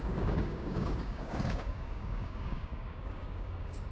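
Suburban passenger train pulling away from the platform, its rumble loudest at first and easing off as the train draws away down the line.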